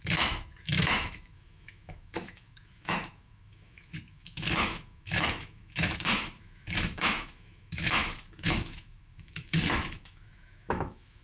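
Kitchen knife chopping celery stalks, one sharp cut after another. Four quick cuts at the start, a pause of about three seconds, then about a dozen more, roughly two a second.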